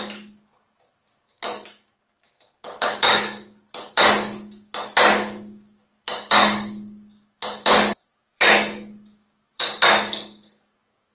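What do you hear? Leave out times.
Hammer striking a steel pin punch to drive a rusted pin out of an antique pneumatic nailer's metal body.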